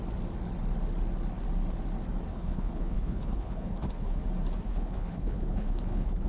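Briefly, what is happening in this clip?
Steady low electrical hum of a desk microphone's background.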